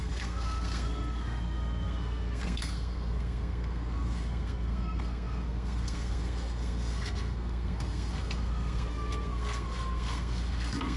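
Wet sponge scrubbing a tiled sink floor, with a couple of knocks as the hand or sponge hits the tile, over a steady low hum. A few short whistling tones slide down in pitch now and then.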